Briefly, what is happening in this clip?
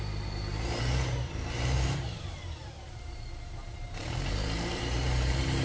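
Mercedes-Benz O-500MA articulated bus with Voith automatic gearbox, its diesel engine running hard with a holed exhaust. A high whine rises and falls over the engine rumble several times as the bus accelerates and eases off.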